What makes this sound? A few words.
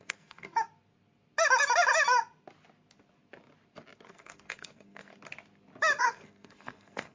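squeeze toy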